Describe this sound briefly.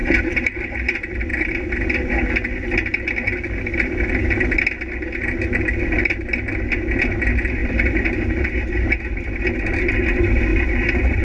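Onboard sound of a competition vehicle's engine running hard along a gravel track, with rattling from the vehicle and the loose surface. The engine note shifts a few times as it accelerates and changes speed.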